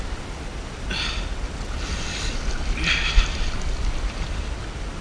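Water slapping against the hull of a small fishing boat in short splashy bursts, about four times, over a steady low rumble of wind on the microphone.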